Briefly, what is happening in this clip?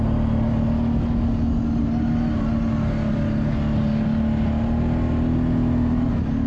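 Four-wheel-drive off-road vehicle's engine running steadily while driving.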